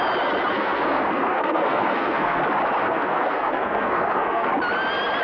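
Horses whinnying over a cavalry charge through surf. One whinny comes shortly after the start and another about four and a half seconds in, over a steady, dense din of the charge and the splashing water.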